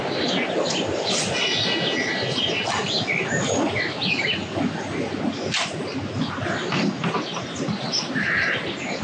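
Several birds chirping and calling, short high notes scattered throughout, over a few sharp clicks, the loudest a little past halfway through.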